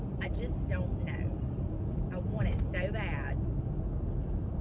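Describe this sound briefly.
Steady road and engine rumble inside a moving car's cabin at highway speed, under a woman talking in short stretches.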